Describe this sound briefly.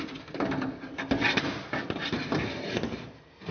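Orange-sheathed electrical cable being pulled through a plastic grommet in a steel wall stud: a run of irregular scraping and rustling strokes as the cable sheath rubs through the hole.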